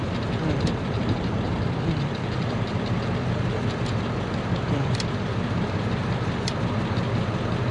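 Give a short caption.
A steady low mechanical hum and rumble, with scattered faint clicks of a hand ratchet working at fuel-rail bolts on a 6.0 Powerstroke diesel.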